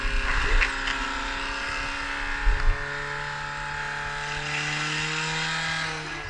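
Fire-sport portable fire pump engine running at high revs under load, a steady drone whose pitch drifts slightly as it drives water through the hoses to the nozzles. A few low thumps on the microphone come near the start and about two and a half seconds in.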